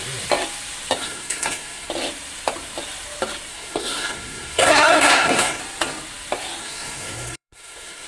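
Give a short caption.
A spatula scraping and tapping against a metal wok while stirring ground chilli spice paste as it sizzles in hot oil, being sautéed until fragrant.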